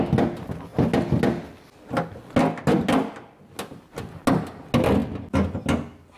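A dozen or more knocks and thumps as a heavy 2015 Mustang power seat is wrestled loose and bumped about inside a classic car's cabin.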